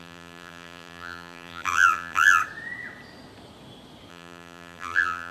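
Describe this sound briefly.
Mangrove pitta calls, double whistles whose notes each rise and fall.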